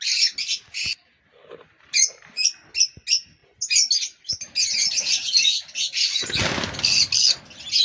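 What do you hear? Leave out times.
Lovebirds chattering: bursts of rapid, high chirps that stop and start again.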